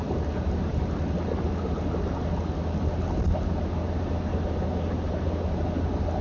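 Steady low rumble of a car driving at highway speed, heard from inside the cabin: engine and tyre noise, with one brief bump about three and a half seconds in.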